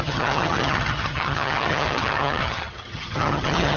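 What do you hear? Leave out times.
Wind buffeting a camera microphone while skiing fast downhill, with the hiss of skis scraping over firm snow rising and falling in surges through the turns.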